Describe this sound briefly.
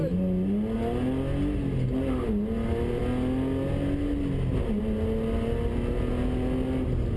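BMW 320/6's straight-six engine heard from inside the cabin, accelerating hard out of a bend.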